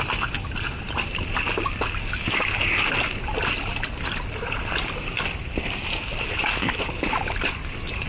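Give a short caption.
Creek water splashing and sloshing in irregular short bursts as a man wading waist-deep gropes with his hands under the bank for fish, against a steady thin high-pitched tone.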